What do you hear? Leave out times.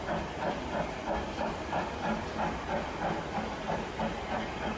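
Small steam locomotive working towards the listener, its exhaust chuffing in a steady, even rhythm and growing louder as it nears, with steam hissing.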